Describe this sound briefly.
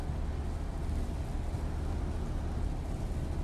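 Car cabin noise while driving on a wet highway in the rain: a steady low road rumble with tyre hiss.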